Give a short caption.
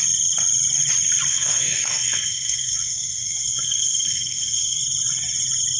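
A steady chorus of crickets and other night insects, trilling at several high pitches at once, with faint scattered rustles and clicks from a hand working in wet grass and mud.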